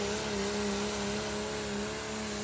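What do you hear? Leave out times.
Diesel pickup truck pulling a weighted sled at full throttle, its engine note climbing slowly through the pull and wobbling in pitch in the later part.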